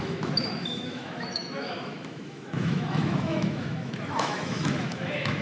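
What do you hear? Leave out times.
Basketball dribbled on a hardwood gym floor, repeated bounces among running footsteps, with players and spectators calling out, echoing in the large hall.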